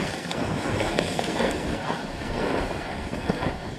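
Rushing wind noise on the microphone, with a few sharp knocks.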